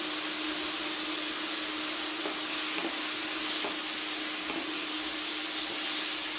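Sliced mushrooms sizzling steadily in hot oil in a non-stick pan, with a steady low hum underneath. From about two and a half seconds in, a wooden spatula stirs them, adding a few light knocks against the pan.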